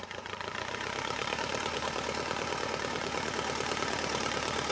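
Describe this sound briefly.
A Tiger Moth biplane's four-cylinder inline engine running at low taxiing power with an even firing beat.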